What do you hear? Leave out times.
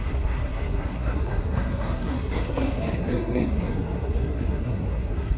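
Cars of a slow-moving manifest freight train (covered hoppers, boxcars and autoracks) rolling past: a steady rumble of steel wheels on the rails.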